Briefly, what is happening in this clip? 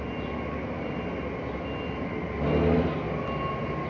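Steady low mechanical rumble of a running motor.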